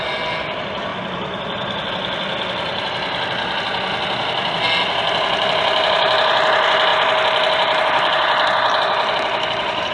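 Model Milwaukee Road Hiawatha passenger train, led by streamlined diesel units, running past close by. A steady diesel engine sound and rolling wheel noise grows louder to a peak about halfway through, then fades as the coaches go by.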